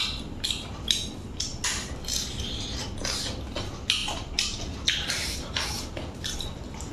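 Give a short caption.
Close-up eating sounds.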